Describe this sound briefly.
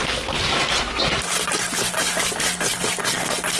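Wet, sticky ground beef being kneaded by gloved hands in a stainless steel bowl, with irregular squelches and quick clicks of the meat and hands against the metal as the seasoning and cure liquid are worked in.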